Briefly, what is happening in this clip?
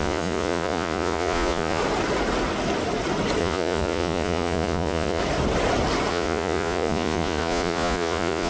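Small sea waves washing over and around shoreline boulders: a steady rush of churning, foaming water that swells and eases slightly.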